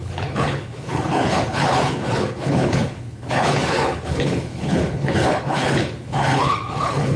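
Home-built wooden printing press being run back and forth along its rails: repeated wooden rubbing and rolling strokes, with two short squeaks in the second half.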